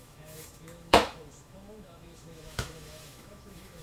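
Two sharp clicks of a hard clear plastic card case being handled, a loud one about a second in and a softer one near three seconds.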